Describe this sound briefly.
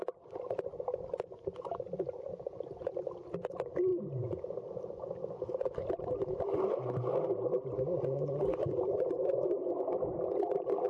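Muffled underwater sound from a GoPro held under the surface of a river: water churning against the waterproof housing, with many scattered clicks and knocks.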